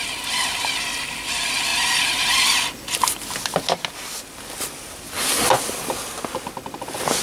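ES121 electric screwdriver's small motor whining steadily as it turns a tiny screw, stopping about two and a half seconds in. A few clicks follow, then a sharp knock near the end as the metal screwdriver is laid on the wooden table.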